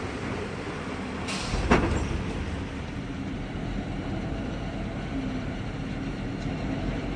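Steady low rumble of a vehicle engine running, with a short hiss and a sharp click about one and a half seconds in.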